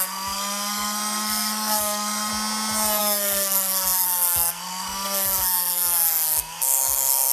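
Handheld rotary tool with a small abrasive wheel running at high speed, grinding brazing filler off a thin metal switch contact spring to make it springy again. Its steady whine sags and recovers in pitch a few times as the wheel bears on the work.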